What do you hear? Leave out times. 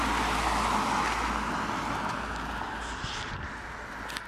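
A car passing on a nearby road.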